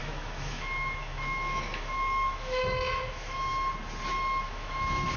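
A vehicle's reversing alarm beeping at an even pace, a little under two beeps a second, starting about a second in, over a steady low hum. Two short, louder noisy bursts cut in near the middle and near the end.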